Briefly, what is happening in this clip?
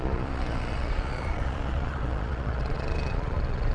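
Steady low rumble of a motorcycle ride through city traffic: engine and road noise with wind on the microphone.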